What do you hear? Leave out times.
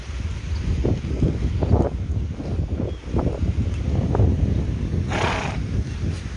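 Pony walking on grass under a rider: irregular soft hoof and tack knocks over a steady low rumble of movement and wind on the microphone.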